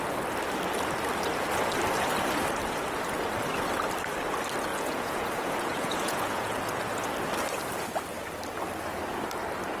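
Steady rush of river water flowing around a wading angler.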